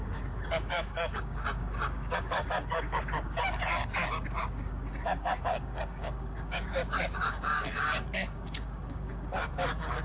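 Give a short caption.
A flock of domestic geese honking at close range: short, repeated calls.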